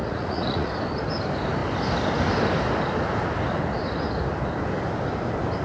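Outdoor background ambience: a steady low rumble, with short faint high chirps now and then.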